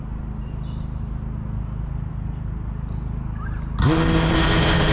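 A low steady rumble, then about four seconds in the FPV quadcopter's brushless motors spin up with a sudden loud whine, holding several steady tones as the quad idles on the ground.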